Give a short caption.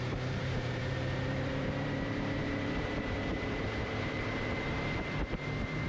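Outboard motor of an aluminum bay boat running at speed, a steady drone with a whine that climbs slightly, over wind on the microphone and rushing water.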